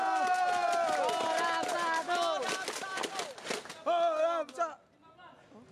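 Tennis spectators cheering with long drawn-out shouts from several voices together, joined by a burst of hand clapping, followed by one more short shout a little before the end.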